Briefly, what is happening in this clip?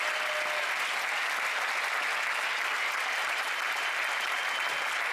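Concert audience applauding steadily, a dense unbroken clapping.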